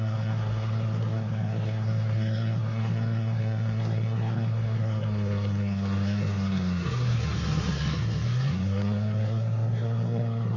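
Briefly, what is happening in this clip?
Vehicle engine running with a steady drone.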